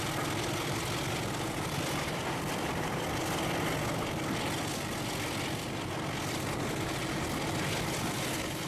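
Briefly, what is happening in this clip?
Diesel locomotive engine running steadily at idle, an even low drone with no revving.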